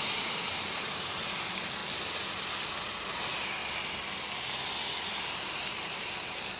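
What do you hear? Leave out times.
Palappam rice batter sizzling in a hot non-stick appam pan as the pan is tilted to spread it, a steady soft hiss.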